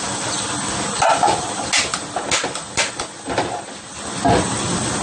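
Kitchen utensils knocking against cookware on a stovetop: about five separate sharp clacks, loudest about a second in.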